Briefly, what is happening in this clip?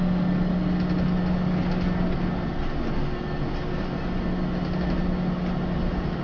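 Inside a moving SFO AirTrain automated people mover: a steady electric hum over a constant running rumble.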